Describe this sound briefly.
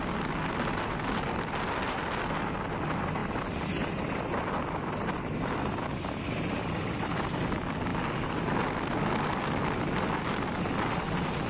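Motorbike running at road speed, heard from the rider's seat, with a steady rush of wind on the microphone.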